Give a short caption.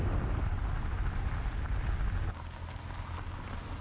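Rain and wet road noise heard from inside a moving car on a wet gravel road, a steady hiss over a low rumble.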